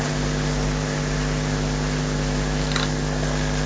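Steady electrical mains hum with one faint tick about three seconds in.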